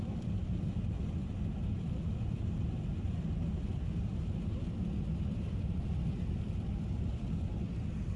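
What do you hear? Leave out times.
Steady low rumble of a jet airliner's cabin as the aircraft moves along the ground, engines running.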